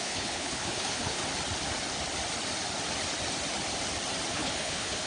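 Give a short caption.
Large waterfall pouring down a steep rock face into a plunge pool: a loud, steady rush of falling and churning water.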